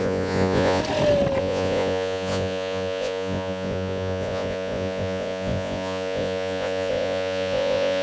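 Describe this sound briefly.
Electric motor and propeller of a giant RC biplane whining.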